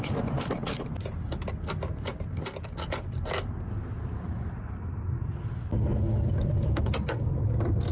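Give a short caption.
Socket ratchet clicking rapidly as the bolts on a truck seat's floor rails are worked loose.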